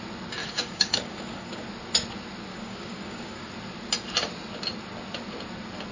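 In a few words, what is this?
workpiece handling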